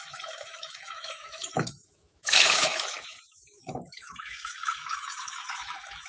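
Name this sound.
water pouring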